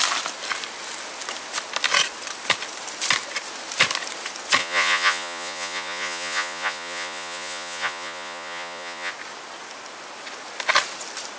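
Sharp chopping strikes from a tool: four strong blows about two-thirds of a second apart in the first half, with lighter knocks and rustling between them and one more knock near the end.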